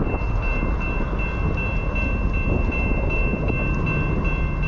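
Grade-crossing warning bell ringing steadily, about three strokes a second, over a loud, steady low rumble.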